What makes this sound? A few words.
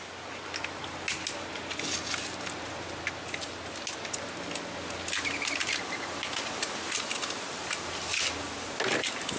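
snap link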